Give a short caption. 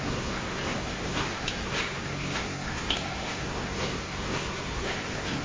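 Mouth-closed chewing of a crunchy raw Aji Limon pepper: faint, irregular crisp crunches over a steady room hiss.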